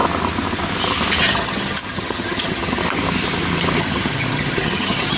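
A wire spider strainer full of fried banana bondas clinking against the rim of the iron frying pan as it drains, a few sharp metal clinks about a second apart, over a faint hiss of hot oil.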